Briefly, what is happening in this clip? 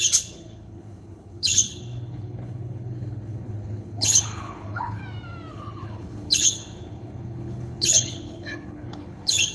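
Budgerigars chirping and squawking.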